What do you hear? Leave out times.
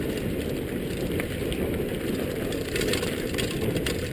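Mountain bike rolling fast down a gravel track: a steady low rumble of wind buffeting the action camera's microphone, with the tyres crunching over loose stones and the bike rattling in a constant scatter of clicks.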